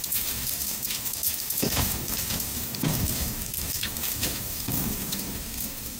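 Soft footsteps on a floor in a very quiet room: three low thumps spread a second or two apart, with scattered faint clicks in between.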